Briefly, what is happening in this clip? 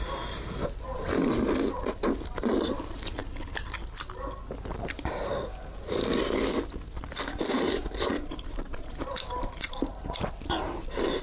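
Close-up eating sounds.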